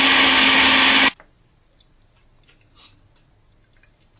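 Quigg countertop jug blender running with a steady whir and low hum, blending a liquid sauce, then switched off and stopping abruptly about a second in.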